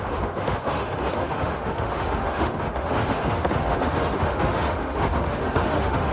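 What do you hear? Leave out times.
Wind buffeting the microphone at an open window of a moving bus, over the steady low rumble of the bus on the road.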